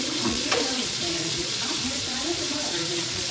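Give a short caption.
A pan of potatoes with onions and jalapeños frying on the stovetop, a steady sizzling hiss.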